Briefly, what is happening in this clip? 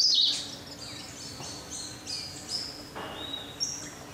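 Small birds chirping in short bouts of high, quick falling calls, spaced out with quiet gaps, over a faint steady low hum.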